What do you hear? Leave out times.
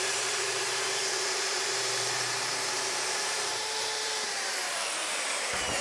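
Festool track saw cutting through a wood panel along its guide rail, with a dust extractor drawing through the attached hose: a steady motor whine.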